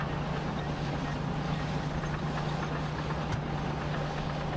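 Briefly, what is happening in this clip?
Caterpillar D8K crawler dozers' diesel engines running with a steady, continuous low drone.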